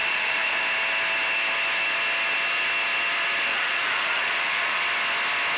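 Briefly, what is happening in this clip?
Zündapp M50 Bergsteiger moped's small two-stroke single-cylinder engine running under way.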